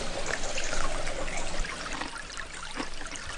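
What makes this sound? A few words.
stream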